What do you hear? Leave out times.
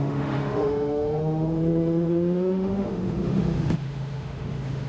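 Motorcycles accelerating past one after another. Each engine's pitch climbs and drops back again and again as the rider shifts up through the gears.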